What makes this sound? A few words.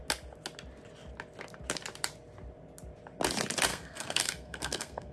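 plastic bag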